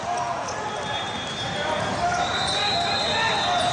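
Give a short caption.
Basketball game sounds on a hardwood gym court: the ball bouncing and sneakers squeaking.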